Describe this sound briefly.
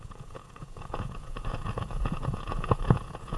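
Handling noise from an action camera strapped to a running dog's vest.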